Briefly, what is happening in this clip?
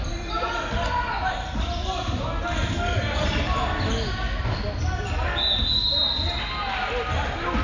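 Basketball game on a hardwood court in a large echoing hall: the ball bouncing, sneakers giving short squeaks on the floor a few times, and background chatter and calls from players and spectators.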